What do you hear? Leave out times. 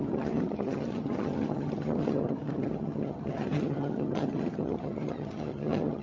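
A two-foot narrow-gauge passenger train rolling along the track, heard from on board an open car: a steady rumble of wheels on rail with irregular sharp clicks as the wheels pass over rail joints.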